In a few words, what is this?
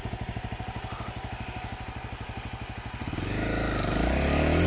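motorcycle engine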